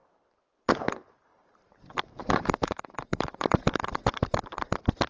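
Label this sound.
shotgun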